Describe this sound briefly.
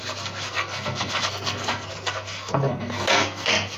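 Silicone pastry brush rubbing oil over a metal baking tray in quick repeated strokes, greasing it so the dough won't stick.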